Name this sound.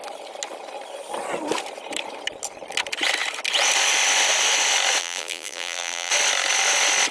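sewing machine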